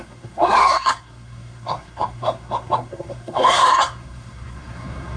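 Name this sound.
chicken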